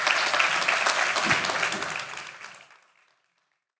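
An audience applauding, a dense patter of many hands clapping that fades out about three seconds in.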